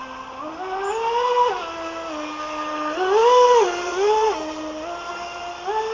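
Electric motor and water-jet impeller of a 3D-printed radio-controlled jet boat whining, its pitch climbing and dropping several times as the boat speeds up and turns.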